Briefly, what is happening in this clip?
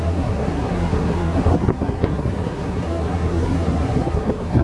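Wind buffeting the microphone over the steady low drone of a ship's engine, with the rush of the sea beneath.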